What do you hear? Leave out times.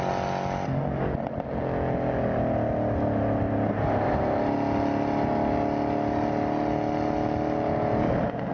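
Chevrolet Camaro Z/28's V8 exhaust under hard acceleration, its note rising through the gears with a drop at each upshift.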